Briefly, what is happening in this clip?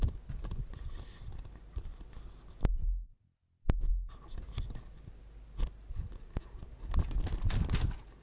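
Sven MK-390 microphone picking up its own cable and body being wiggled and knocked: loud crackles and sharp pops over a low rumble.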